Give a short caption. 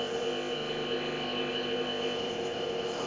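Small lathe motor running at a steady speed with a constant hum and whine while a 1cc model engine cylinder is lapped on a spinning piston.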